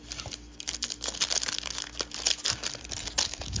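Foil wrapper of a Panini Prizm trading-card pack crinkling in the hands as it is turned over, a rapid crackle that starts about a second in, over a faint steady hum.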